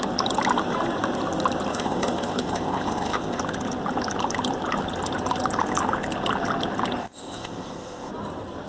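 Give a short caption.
A thin stream of water from a miniature electric water pump's tube splashing and trickling into a small plastic tub of water.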